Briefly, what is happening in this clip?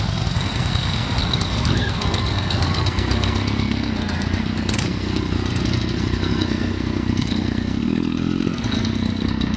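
Motorcycle engine idling steadily, with voices in the background.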